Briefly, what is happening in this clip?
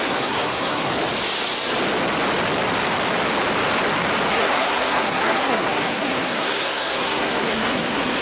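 Loud, steady rush of wind buffeting the camera microphone during a tandem skydive freefall.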